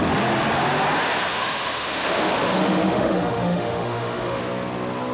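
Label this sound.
drag car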